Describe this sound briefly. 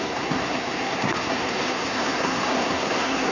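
2004 Cadillac CTS engine idling steadily, heard up close with the hood open, with a thin steady whine over the running.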